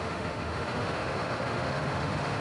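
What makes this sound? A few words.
tipper truck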